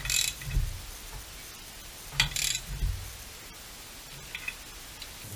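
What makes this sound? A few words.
ratchet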